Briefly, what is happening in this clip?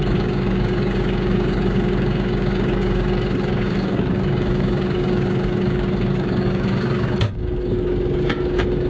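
Cab tractor's diesel engine running steadily under load, heard from inside the cab.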